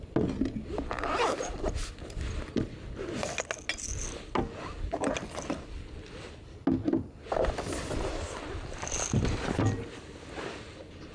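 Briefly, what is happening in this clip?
Camp cookware being handled.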